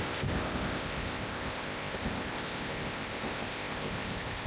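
A waterfall and the stream below it rushing over boulders: a steady, unbroken noise of falling water with a low rumble underneath.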